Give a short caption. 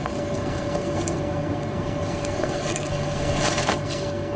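A low steady hum under faint rustles and soft clicks, with one sharp click.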